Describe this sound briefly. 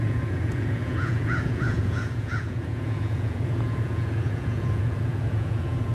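A distant diesel freight locomotive running steadily, a low rumble throughout.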